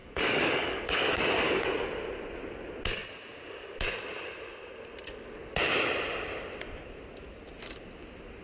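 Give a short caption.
Shotguns firing on a driven pheasant shoot: about a dozen scattered shots from guns near and far, most loud ones trailing off in long rolling echoes.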